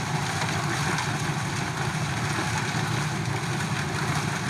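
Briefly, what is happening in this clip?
Portable concrete mixer's engine running steadily, turning the drum as it mixes a batch of concrete.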